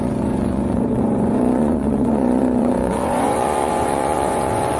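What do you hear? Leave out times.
Can-Am Outlander XMR ATV engine running.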